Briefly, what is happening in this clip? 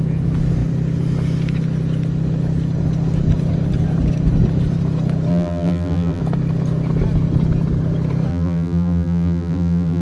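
Hoofbeats of a pair of Lipizzaner horses moving at pace on grass while pulling a carriage, over a steady low hum.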